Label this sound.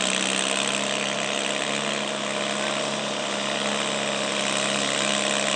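garden tractor engine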